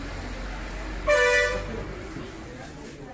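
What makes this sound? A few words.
vehicle horn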